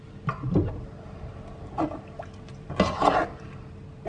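Cooking-pot clatter: a glass pot lid and a metal ladle clinking and knocking against a pot of thick curry, a few separate clinks with a busier cluster about three seconds in, over a faint steady hum.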